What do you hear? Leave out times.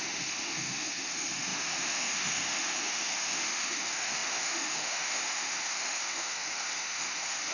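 Heavy rain pouring down on trees and foliage, a dense steady hiss.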